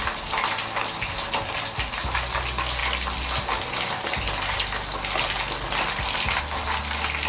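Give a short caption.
Chicken pieces deep-frying in hot oil in a pot: a steady, dense crackling sizzle.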